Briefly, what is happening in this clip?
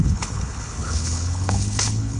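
Footsteps and handling noise from walking along pavement.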